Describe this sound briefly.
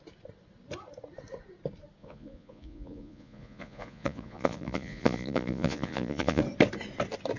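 Footsteps and a metal wheelbarrow rolling over rough, stony dirt, with irregular clicks and clatter.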